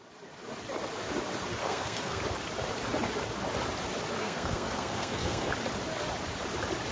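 Waterfall: a steady, even rush of falling water that fades in about a second in.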